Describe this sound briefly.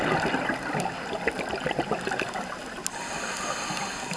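Scuba diver's breathing through a regulator, heard underwater.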